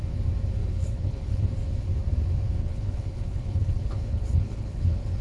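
Steady low rumble of a passenger train running at speed, heard from inside the carriage, with a faint steady hum and a few light clicks.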